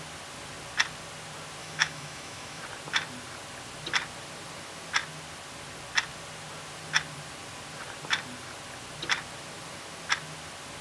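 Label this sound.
clock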